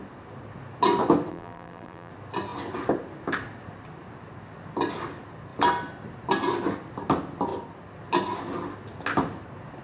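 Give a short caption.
Metal spatula scraping and clanking against a wok while stir-frying chicken, in irregular strokes, some with a short metallic ring.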